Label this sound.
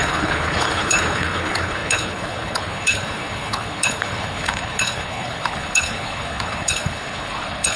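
crossing bell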